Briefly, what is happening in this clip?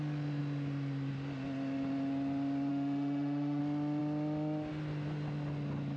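Triumph Trident 660's three-cylinder engine running at fairly steady revs under way. Its note drifts slowly.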